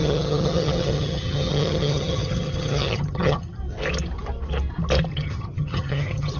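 Water rushing and gurgling through an open port as a boat's ballast tank fills and the last air escapes. About two and a half seconds in, this gives way to splashes and knocks as a hand works a bung back into the wet port.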